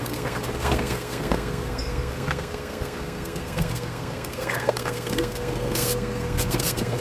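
Hands handling the plastic frame of a bare LCD panel: scattered small clicks and rubbing over a steady low hum, with two short hissing rustles near the end.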